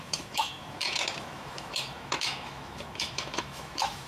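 Socket wrench working the wheel nuts off a front wheel: a dozen or so sharp metal clicks and clinks at an uneven pace, some in quick pairs.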